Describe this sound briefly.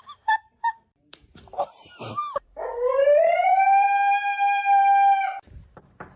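A husky howling.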